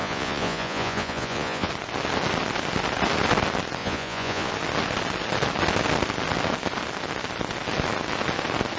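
VLF radio recording of lightning sferics played back as audio: a dense, continuous crackling of sharp pops over a steady hiss, each pop the radio impulse of a distant lightning stroke in the storm.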